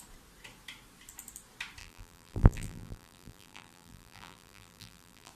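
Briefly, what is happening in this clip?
Paperclips being worked in a desk drawer lock: scattered small metallic clicks and scrapes at irregular intervals as the lock is picked.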